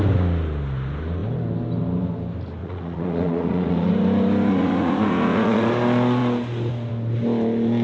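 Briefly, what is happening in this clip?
1999 Alfa Romeo GTV rally car's engine running hard.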